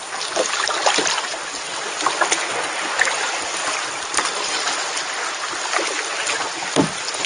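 Water lapping and splashing close around a kayak as it is paddled, with many small drips and splashes. One sharp knock about seven seconds in is the loudest sound.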